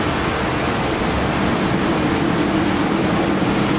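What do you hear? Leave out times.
Twin-engine widebody jet airliner on final approach, gear down.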